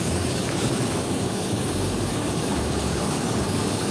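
Steady rush of running water, washing toy cars clean.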